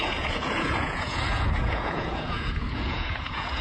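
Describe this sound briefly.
Mountain bike riding down a dirt trail, heard from the rider's camera.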